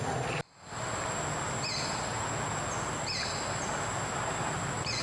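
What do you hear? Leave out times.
Forest ambience: a steady high-pitched insect drone over a soft background hiss, with short falling chirps now and then.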